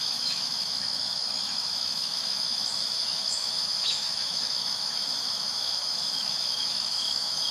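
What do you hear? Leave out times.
Steady, high-pitched insect chorus trilling without a break, with faint short ticks scattered through it.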